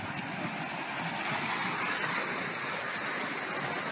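Steady rush of running water, cutting in suddenly at the start.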